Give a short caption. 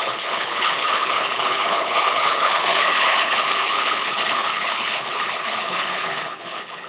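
Model railway train running: the locomotive's small electric motor whirring with the rattle of wagon wheels on the track.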